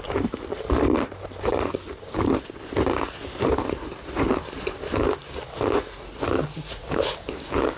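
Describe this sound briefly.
A person biting into a hard, brown disc of food and chewing it with a crunch. A few sharp cracks come at the first bite.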